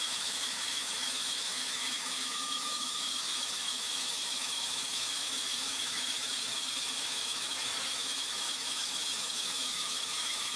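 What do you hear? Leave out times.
Large vertical band saw running steadily with a high whine, its blade cutting lengthwise through a log slab as it is pushed through.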